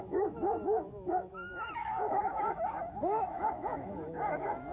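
A pack of stray dogs fighting, ganging up on one dog. Several dogs yelp, bark and whine at once in quick, overlapping calls with no break.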